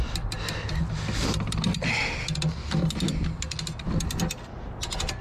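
Hand-operated come-along ratchet winch clicking in repeated short bursts as its handle is pumped, hauling in a stuck magnet-fishing line under tension.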